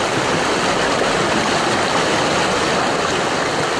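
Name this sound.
river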